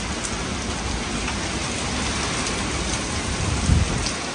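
Hurricane rain pouring steadily, with gusting wind rumbling on the microphone and a low thump about three and a half seconds in.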